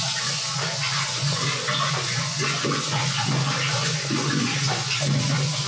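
Kitchen faucet running a steady stream of water onto cooked penne pasta in a mesh strainer over a stainless steel sink, rinsing the drained pasta.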